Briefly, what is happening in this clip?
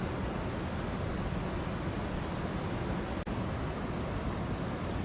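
Steady roar of rushing water from a waterfall and its rapids, an even full rushing noise with two very brief breaks.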